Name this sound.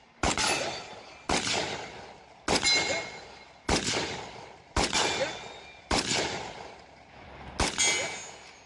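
rifle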